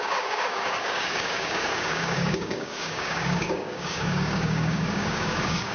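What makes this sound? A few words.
engine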